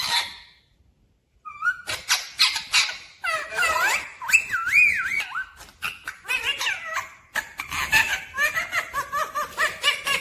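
Indian ringneck parakeet chattering in a long run of quick, wavering high-pitched calls, starting after a short pause about two seconds in.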